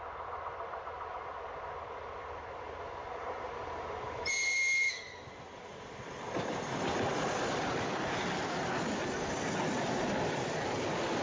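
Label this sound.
train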